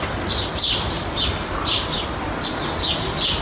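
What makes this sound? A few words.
bird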